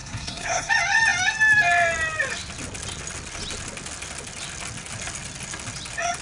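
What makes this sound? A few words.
rooster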